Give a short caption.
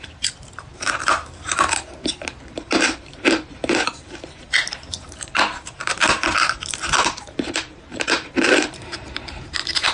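Close-up crunching of a white chalk bar being bitten and chewed.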